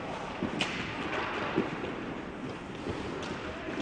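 Ice hockey play on a rink: skates scraping and hissing on the ice, a sharp crack of stick or puck a little under a second in, then a duller thud about a second later and a lighter knock near the end, ringing in the arena's echo.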